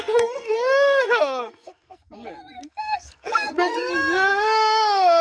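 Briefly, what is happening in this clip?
High-pitched, wordless squealing of excitement from a person's voice: two long held cries that swoop up and down.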